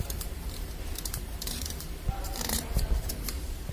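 Fine needle scratching and scoring the hard green rind of a pumpkin, in a series of short scraping strokes. The strongest strokes come about two-thirds of the way through.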